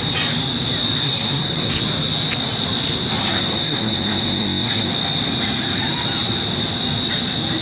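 Crickets trilling in one steady, unbroken high-pitched note, over a low rumble.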